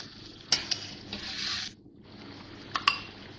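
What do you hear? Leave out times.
A metal spoon knocking and scraping against a bowl and an iron karahi as green masala paste goes in spoonful by spoonful, with a steady sizzle of chicken frying in oil underneath.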